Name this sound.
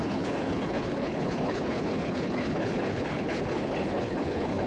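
freight train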